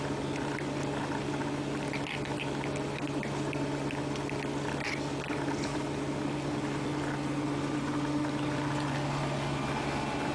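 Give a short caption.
A cat eating soft bits of macaroni and chicken.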